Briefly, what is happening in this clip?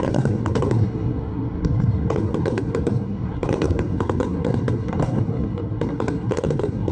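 Fireworks display: aerial shells bursting in quick runs of sharp bangs and crackles, with short lulls between volleys.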